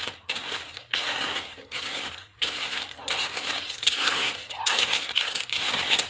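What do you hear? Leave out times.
Cockle shells clattering against one another and the sides of a stainless steel pot as they are stirred in boiling water to open them.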